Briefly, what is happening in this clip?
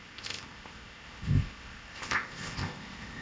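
Light metallic clinks and ticks of hand tools on the scooter's front brake caliper and disc-rotor bolts: a few sharp clicks and one dull knock.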